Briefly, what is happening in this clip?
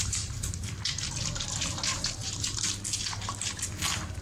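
A chinkara fawn suckling milk from a hand-held feeding bottle, with irregular sucking and smacking clicks.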